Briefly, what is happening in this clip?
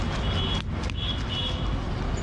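Steady rumble of busy street traffic.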